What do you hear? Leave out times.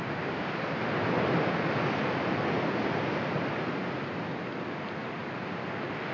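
Erupting Cumbre Vieja volcano giving off a continuous rushing noise like heavy surf.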